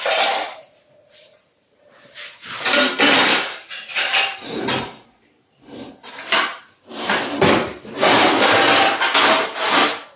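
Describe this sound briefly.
Stainless-steel utensils and vessels clattering and clinking as they are picked up and set down on a kitchen counter, in irregular bursts with pauses.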